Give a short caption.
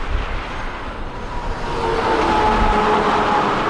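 Heavy diesel truck engines.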